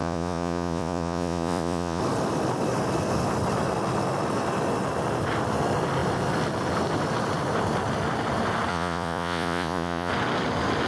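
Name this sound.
motorized bicycle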